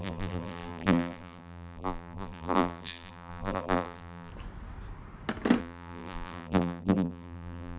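Irregular sharp knocks and clicks, about ten of them, with one short metallic clink about three seconds in: hand tools being handled and set down on a concrete garage floor.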